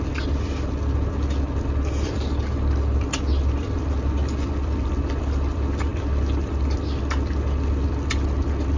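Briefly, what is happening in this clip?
Mukbang eating sounds: wet chewing and squishing of chewy octopus and beef, with many small clicks of chopsticks and a spoon against the griddle pan, over a steady low hum.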